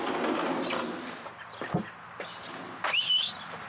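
A sliding screen door rolling open, a short thud, then a loud whistle that rises and holds its pitch for about half a second: a person whistling to call a cat.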